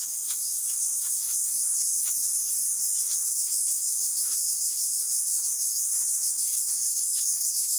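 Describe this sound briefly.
A loud, steady insect chorus: a dense, high-pitched buzz with a fast flutter. Faint scattered clicks sound beneath it as green papaya is cut against a boti blade.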